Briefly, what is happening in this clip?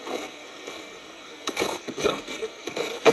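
Ghost box radio sweeping rapidly through stations.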